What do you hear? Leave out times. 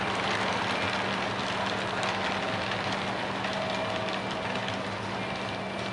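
O-gauge model train running on its track: a steady rolling rumble and clatter of wheels over the rails, with a constant electric hum.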